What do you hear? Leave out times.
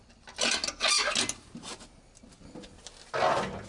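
Handling sounds.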